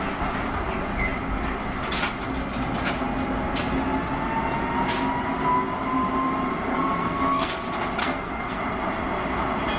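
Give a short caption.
An old tram heard from the passenger cabin while running.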